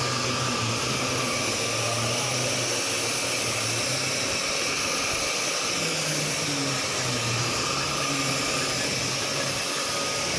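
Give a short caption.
Electric power sander running steadily on wood, a loud whirring motor with a wavering whine.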